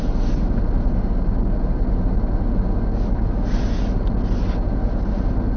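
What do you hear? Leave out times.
Steady engine and road rumble of a car driving.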